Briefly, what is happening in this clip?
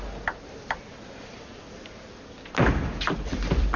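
Celluloid table tennis ball: a few light isolated clicks.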